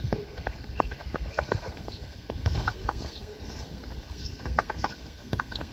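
Outdoor wind rumble on the microphone, with scattered sharp clicks and knocks at irregular intervals.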